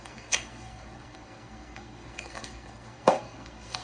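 Eating sounds close to a clip-on microphone: chewing a small piece of fried chicken crust, with a sharp click about half a second in and a louder sharp click about three seconds in.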